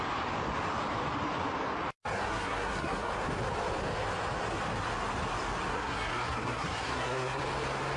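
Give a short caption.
Jet engine noise from a fighter jet passing overhead, a steady rushing sound.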